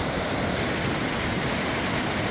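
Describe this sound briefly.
Mountain stream rushing over rocks in white-water rapids: a steady, unbroken rushing of water.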